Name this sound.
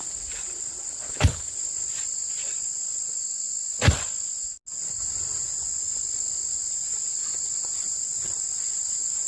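insects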